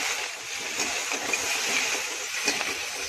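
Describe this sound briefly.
Chopped pork sizzling in a hot metal wok, with a steady hiss. A metal slotted spatula stirs it and now and then taps and scrapes against the pan.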